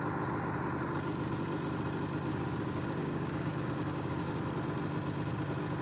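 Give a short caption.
Snowmobile engine running at a steady, even pitch.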